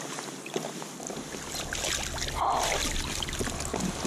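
Water splashing and dripping as a yellow perch is scooped up in a landing net beside an inflatable kayak, with small clicks of handling and one louder splash about two and a half seconds in. A low wind rumble on the microphone comes in about a second in.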